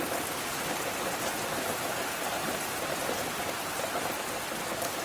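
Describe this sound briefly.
Heavy rain falling steadily on a wooden deck and lawn: a dense, even hiss that neither swells nor breaks off.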